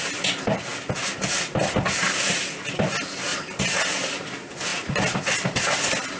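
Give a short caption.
Wooden spoon stirring and mashing egg yolks with sugar in a bowl: irregular scraping with frequent light knocks against the bowl.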